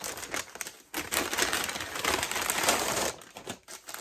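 White wrapping crinkling and rustling as it is handled and crumpled in the hands. It is loudest in the middle and thins to scattered crackles about three seconds in.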